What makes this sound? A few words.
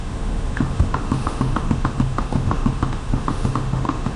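computer keyboard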